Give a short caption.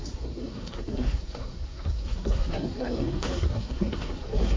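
Mitsubishi L300 minibus being pushed by hand across grass to bump-start it on a flat battery: a low rumble of the van rolling.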